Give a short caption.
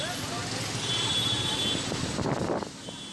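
Road and engine noise heard from inside a moving vehicle in city traffic, with indistinct voices in the background.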